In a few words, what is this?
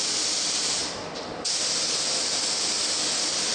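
spray gun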